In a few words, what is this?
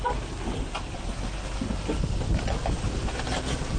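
jeep engine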